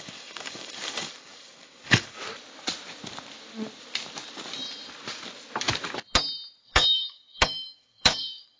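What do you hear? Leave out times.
Machete chopping a wooden pole.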